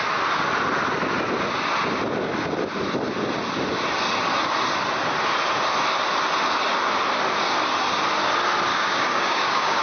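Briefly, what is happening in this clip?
Boeing 777-300ER's twin GE90 turbofan engines running at low taxi power as the airliner taxis, a steady jet rush with a faint high whine.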